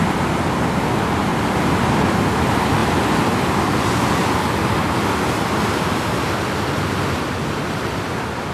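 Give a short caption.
Rough sea surf breaking over and washing among shoreline rocks.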